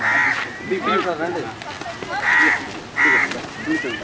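A crow cawing three times in short, harsh calls, with people talking in between.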